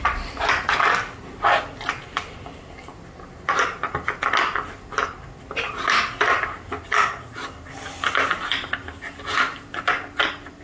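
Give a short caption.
Husky nosing the pegs and sliding lids of a wooden dog puzzle board to uncover hidden treats.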